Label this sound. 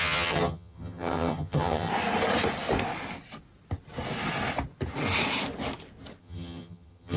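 cardboard box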